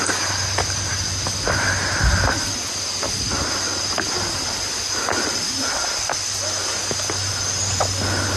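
Footsteps crunching on a gravel path at a walking pace, giving irregular clicks and scuffs about once a second. Behind them, insects drone steadily in two high, even tones.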